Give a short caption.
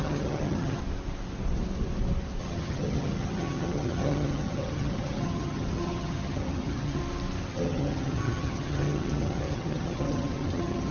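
Heavy rain pouring down in a steady dense hiss.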